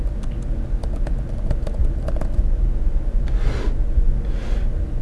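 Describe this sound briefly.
Computer keyboard typing: quick, irregular key clicks throughout, over a low steady hum.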